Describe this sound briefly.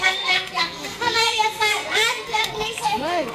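A girl's voice delivering a speech in Urdu in a declaiming tone.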